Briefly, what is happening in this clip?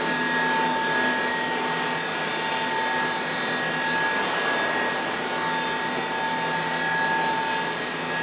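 DXDZ 450 horizontal flow-pack wrapping machine with its automatic biscuit-feeding conveyors running: a steady mechanical whir with a constant high whine and a low hum underneath.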